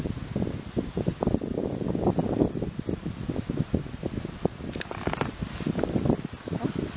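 Wind buffeting the microphone: a loud, gusty low rumble that rises and falls irregularly.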